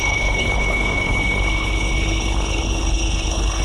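Align T-Rex 760X electric RC helicopter lifting off into a hover: a steady high-pitched motor and drivetrain whine over the rotor noise, with wind rumbling on the microphone.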